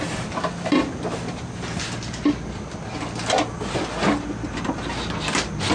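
Cardboard boxes and a framed picture being shifted and set down inside a moving truck's metal cargo box: a scattered series of knocks, thumps and scrapes, about half a dozen, the loudest about a second in.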